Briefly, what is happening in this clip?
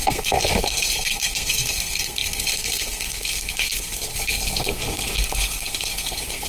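Underwater sound through a camera housing during a freedive.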